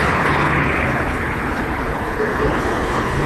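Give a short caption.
Street traffic: cars driving past on a city road, a steady mix of engine and tyre noise.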